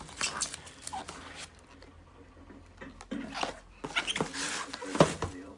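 Bubble wrap crinkling and cardboard rustling as bubble-wrapped packages are handled and pulled out of a shipping box, in irregular bursts with the loudest crackle about four and a half seconds in. A few short pitched squeaks are mixed in.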